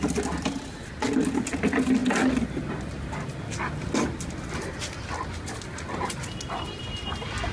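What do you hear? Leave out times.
Great Dane puppy and Boxer playing with a drink bottle: irregular knocks and clatter, mixed with a few short dog vocal sounds.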